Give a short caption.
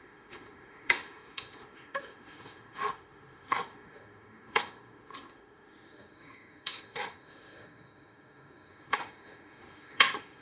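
A spoon knocking and scraping against the inside of a pressure cooker pot while boiled chickpeas are stirred, about a dozen sharp clinks at irregular intervals.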